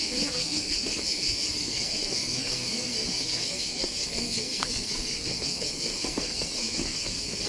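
A steady, high-pitched insect chorus, with faint small ticks and rustles beneath it.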